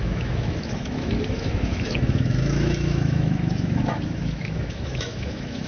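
Fishballs and kikiam deep-frying in a wok of hot oil, sizzling steadily with scattered small crackles and pops, over a steady low rumble.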